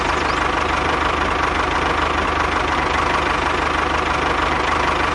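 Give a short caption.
Mini model tractor running steadily, an even, unchanging engine-like hum.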